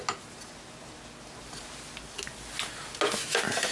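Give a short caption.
Small screws and the metal-and-plastic housing of a Baratza Vario burr grinder being handled: a few scattered sharp clicks and light knocks as the new burr screws are dropped into place.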